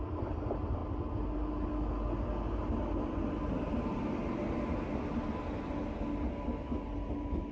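Express passenger train rolling in alongside the platform as it draws to a stop: a steady rumble of wheels on the rails with a faint steady hum, easing a little near the end.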